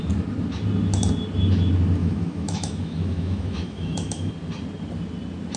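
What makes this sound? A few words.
computer mouse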